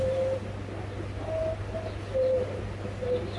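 Baby macaques giving thin, high coo calls: one long coo at the start, then several shorter ones.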